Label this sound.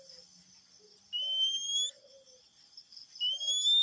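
magpie-robin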